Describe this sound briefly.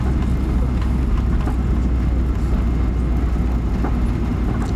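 Airbus A330 cabin noise while taxiing: a steady low rumble from the engines and the wheels rolling over the taxiway.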